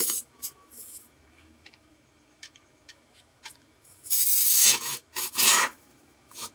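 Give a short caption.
Aerosol can of expanding foam sealant spraying through its straw nozzle in short bursts.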